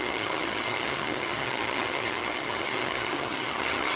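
Rain falling steadily, an even rushing hiss with no break.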